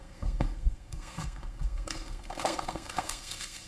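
Sealed cardboard trading-card boxes handled as one is taken off a stack and picked up: irregular knocks and scrapes of cardboard, the sharpest one about two-thirds of the way in.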